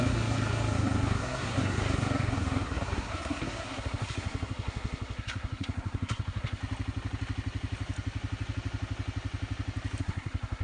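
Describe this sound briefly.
ATV (quad) engine running.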